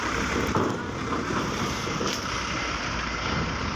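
Heavy trucks running at low speed as they drive over a ferry's ridged steel ramp and vehicle deck: a steady, loud mix of engine and rolling noise.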